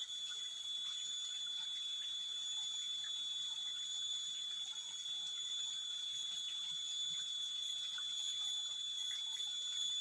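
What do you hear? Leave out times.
Cicadas singing.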